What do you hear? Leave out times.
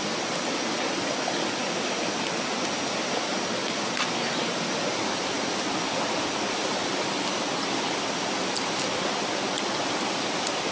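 Steady rushing of a jungle stream flowing over rocks, even throughout. A few light clicks sound over it.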